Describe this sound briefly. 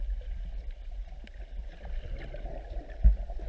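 Muffled underwater sound picked up by a GoPro inside its sealed waterproof case: a steady deep rumble of moving water with irregular dull thumps and knocks.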